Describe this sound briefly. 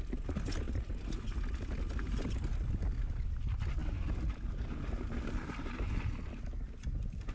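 Mountain bike descending rocky singletrack: wind rumbling on the microphone, tyres crunching over loose stones and gravel, and the bike rattling with many short knocks and clicks.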